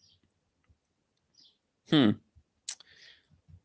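A single sharp computer-mouse click nearly three seconds in, after a brief hummed 'hmm'; otherwise near silence.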